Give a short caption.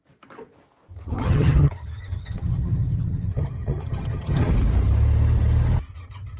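Snowmobile engines running at speed on the trail, loud.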